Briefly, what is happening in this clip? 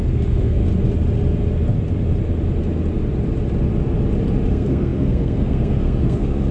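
Inside a van's cab at road speed: a steady low engine drone with road and tyre rumble.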